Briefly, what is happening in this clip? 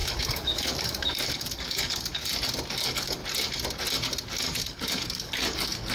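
A hand-operated lever chain hoist (come-along) being ratcheted, its pawl clicking rapidly and steadily as the chain to the car's damaged rear body is pulled taut.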